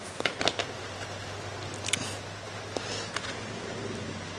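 A few small sharp clicks and taps of a tiny metal screwdriver bit being handled and fitted into a mini ratchet's head: a quick cluster about half a second in, then single clicks about two, three and three and a half seconds in, over a steady low hum.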